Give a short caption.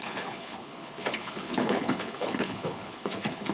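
Cavachon puppies playing and scuffling on a tiled floor: a light patter of paws and claws with scattered small knocks, faint overall.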